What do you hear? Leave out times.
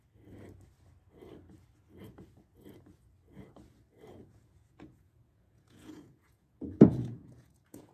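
Hand tools working on the rusty cast-iron swivel base of an old Reed bench vise as it is taken apart: loud knocks and a longer rough stretch early on.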